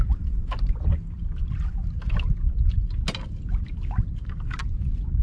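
Water lapping and slapping against the hull of a small boat at sea: irregular splashy ticks over a steady low rumble.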